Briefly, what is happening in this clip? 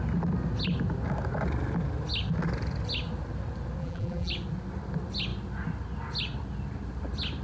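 House sparrows chirping.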